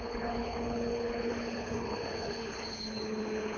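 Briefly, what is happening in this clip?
Diesel locomotive hauling a passenger train approaches.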